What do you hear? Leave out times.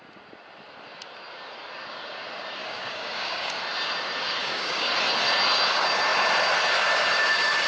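Boeing 747-400F freighter's four turbofan engines on landing approach.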